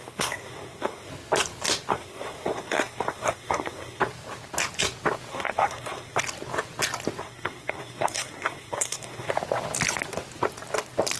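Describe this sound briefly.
Close-miked chewing and biting of puri (deep-fried Indian flatbread) soaked in curry, eaten by hand: an irregular, steady run of short sharp mouth clicks and smacks.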